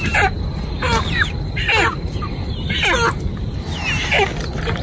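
Chickens calling: about five short calls, each sliding down in pitch, roughly one a second.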